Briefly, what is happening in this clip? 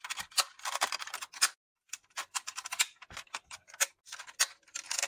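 Plastic parts of a DX Go-Buster Ace transforming robot toy clicking, snapping and scraping as they are folded and locked by hand from car mode toward robot mode. It is an irregular run of sharp clicks with stretches of rubbing and rattling between short pauses.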